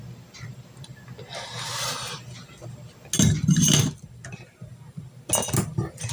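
Hands handling a soldered wire and tools on a workbench: a brief rustle about one and a half seconds in, then clattering clicks and knocks of small hard objects about three and a half seconds in and again near the end, over a low steady hum.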